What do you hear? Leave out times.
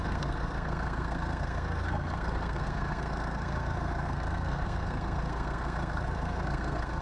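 Massey Ferguson 165 tractor engine idling steadily.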